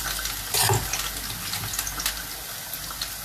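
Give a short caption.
Hot oil sizzling faintly as battered sweet potato slices deep-fry, with small ticks.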